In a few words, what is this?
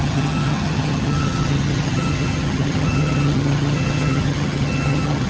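backup alarm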